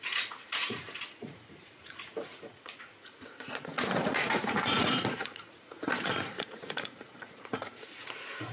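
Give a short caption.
Metal cutlery and dishes clattering and clinking as they are handled, knives, forks and spoons rattling into a cutlery drawer tray and a steel utensil holder in irregular bursts.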